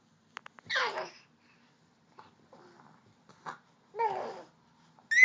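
Six-month-old baby's high-pitched squeals, three of them, each sliding down in pitch; the last, near the end, is the longest and loudest.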